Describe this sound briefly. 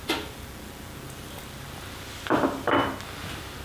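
Liquid seasoning being stirred briskly in a glass measuring jug.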